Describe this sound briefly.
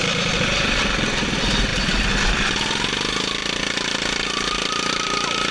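Racing lawn mower's governed engine, limited to 3650 rpm, running hard under the driver.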